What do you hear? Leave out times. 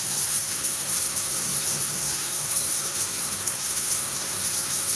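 Shower spray running steadily, water hissing and pattering onto a tiled shower floor and a wet dog, with a steady low hum underneath.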